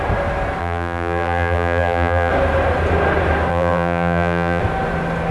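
Outdoor tornado warning siren sounding during a test, a steady wail that swells and fades, over the low rumble of wind on the microphone.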